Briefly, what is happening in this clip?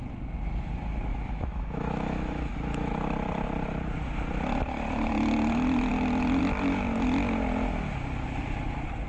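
Motocross bike engine being ridden hard, its pitch repeatedly climbing and falling as the throttle opens and shuts, with a few brief sharp drops.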